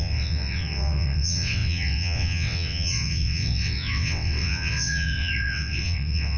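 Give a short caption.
Outdoor garden ambience: scattered short bird chirps and calls over a steady high-pitched whine and a low rumble.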